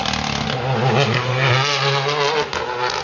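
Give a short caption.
Renault Clio rally car's engine revving hard as it accelerates past and away. The pitch climbs and drops back repeatedly with each gear change.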